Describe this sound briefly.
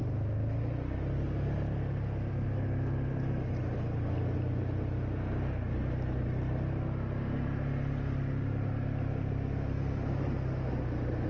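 Off-road vehicle's engine running steadily as it drives the trail.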